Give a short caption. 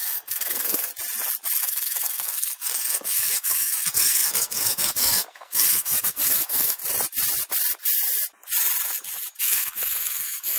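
Woodturning on a large wood lathe.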